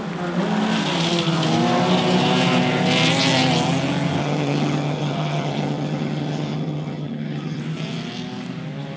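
A pack of folk-race cars accelerating hard on a dirt track, several engines revving at once with their pitches rising and falling over one another. The sound swells about half a second in and fades as the pack moves away near the end.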